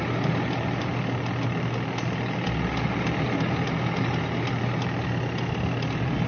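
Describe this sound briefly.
Costway EP21684 twin-tub mini washing machine on its spin cycle, the motor running with a steady hum. The spin basket is turning slower than it should, which the owner suspects is a slipping belt from the motor to the spinner.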